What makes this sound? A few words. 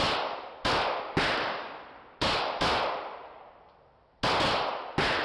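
pistol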